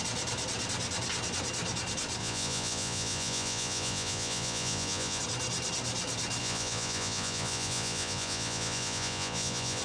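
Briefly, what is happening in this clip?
A gloved hand rubbing dye into a bare wooden board: a steady scrubbing of glove on wood.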